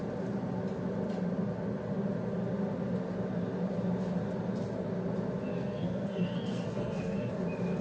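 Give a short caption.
A steady mechanical hum with several steady tones, and a few short knocks of a knife on a plastic cutting board as papaya is cut.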